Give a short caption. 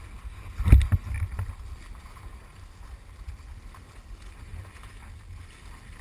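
Kiteboard planing over choppy sea, heard from a pole-mounted action camera: a steady, gusty low rumble of wind and water against the camera.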